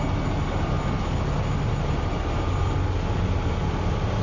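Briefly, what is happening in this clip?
Steady loud rumbling roar: a heavy engine running, mixed with the noise of a car burning.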